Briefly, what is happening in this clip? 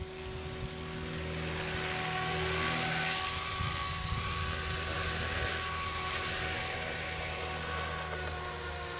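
Trex 500 electric RC helicopter in an Airwolf scale body.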